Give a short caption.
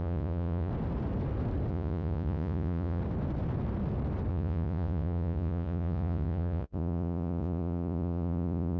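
Radial engine of a biplane in flight, running at a steady cruise setting under heavy wind rush on the microphone.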